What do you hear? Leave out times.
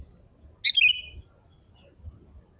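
Sooty-headed bulbul (kutilang) singing loudly: bouts of quick, bright chattering phrases.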